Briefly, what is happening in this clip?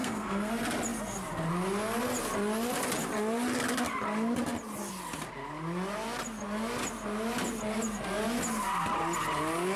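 A car doing donuts on pavement.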